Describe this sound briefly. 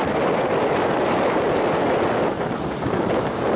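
Rough sea surf breaking continuously on a sandy beach, with strong wind blowing across the microphone. The sound is loud and steady throughout.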